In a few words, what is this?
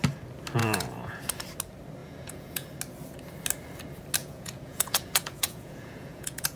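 brayer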